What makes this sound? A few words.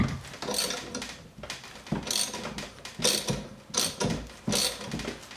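ratchet wrench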